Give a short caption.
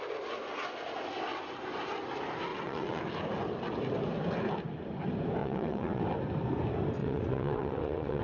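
F-16 fighter's jet engine running loud and steady as the jet flies its display past and away.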